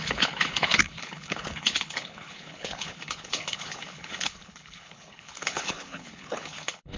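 Footsteps walking along the shore, heard as a steady run of irregular crunches and clicks that breaks off abruptly for a moment near the end.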